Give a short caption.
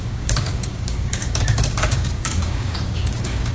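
Typing on an Apple MacBook laptop keyboard: quick, irregular runs of light key clicks with short pauses between them, over a low steady hum.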